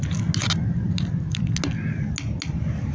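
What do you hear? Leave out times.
Wood campfire crackling, with irregular sharp pops over a steady low rumble.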